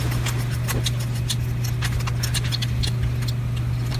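Small irregular clicks and ticks of a metal thumbscrew being turned by hand through a 3D-printed plastic clamp, tightening it onto the tripod head. A steady low hum runs underneath.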